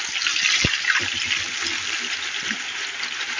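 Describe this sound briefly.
Potato sticks deep-frying in hot oil in a stainless steel pot, a steady sizzling bubble, vigorous because the raw potatoes have just gone into the oil.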